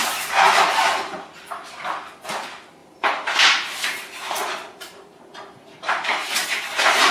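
Stiff dark sheets rustling and crackling as they are pulled out of the panes of a window frame, in several separate bursts, the sharpest about three and a half seconds in.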